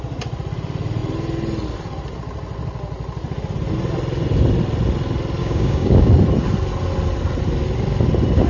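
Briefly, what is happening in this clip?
Small motorcycle engine running at low speed while riding along, with a steady low rumble.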